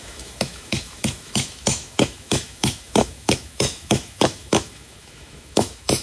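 Rapid chopping or whacking strikes on wood: about fourteen sharp knocks evenly spaced at roughly three a second, a pause, then two more near the end.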